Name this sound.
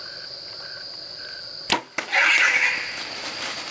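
bow shot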